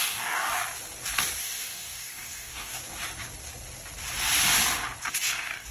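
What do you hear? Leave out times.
A wet kitchen sponge caked with cleaning powder squished in the hand in soapy water.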